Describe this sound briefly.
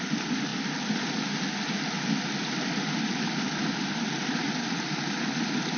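Small forest stream rushing over rocks and little cascades.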